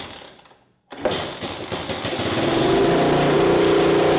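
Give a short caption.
A new single-cylinder kart engine clamped to a bench being started for the first time.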